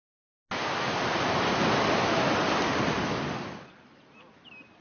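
A loud, even rushing noise like surf starts abruptly under a second in, holds steady and fades away after about three seconds, leaving faint outdoor ambience with a small chirp.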